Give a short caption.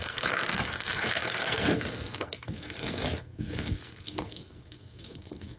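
Packaging crinkling and rustling as a necklace is unwrapped by hand.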